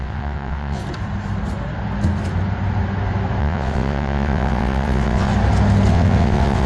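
A motor vehicle's engine running as a low, steady hum that grows louder over several seconds, with a few light knocks on top.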